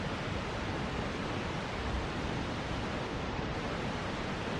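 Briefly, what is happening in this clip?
Reichenbach Falls: a loud, steady roar of falling water.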